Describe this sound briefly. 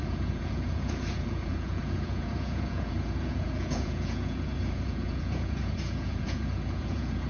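Steady rumble of a city bus heard from inside the cabin, its engine and road noise running evenly.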